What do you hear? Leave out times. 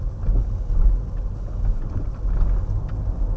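Steady low rumble of a car driving slowly on a town road, heard from inside the cabin, with a few faint knocks.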